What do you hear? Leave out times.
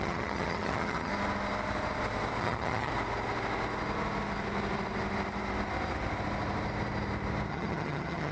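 Ship's engine room machinery running.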